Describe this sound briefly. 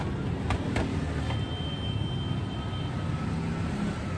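Steady low rumble of road traffic and street noise.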